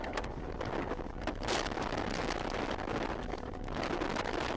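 A steady, loud rushing of wind and road noise on a dashcam's microphone, with scattered knocks, as a car runs off the road into roadside brush.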